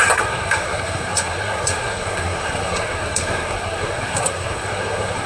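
A few sharp clicks of ceramic bowls being set down on the kitchen counter, the loudest about a third of half a second in, then scattered faint ticks of dishes and a glass oil jar being handled, over a steady low hum.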